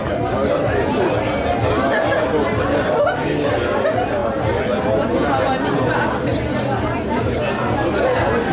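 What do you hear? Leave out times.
A small group of young women chatting at once, their voices overlapping into indistinct conversation with no single voice standing out.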